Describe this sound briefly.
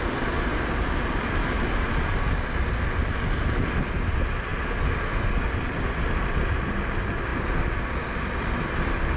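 Steady wind rush and deep rumble from riding an Ecoxtrem Bison 800 W electric scooter along a paved road.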